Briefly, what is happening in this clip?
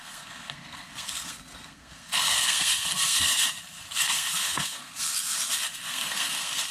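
Paper towel being crumpled and pushed into a small bin lined with a plastic bag.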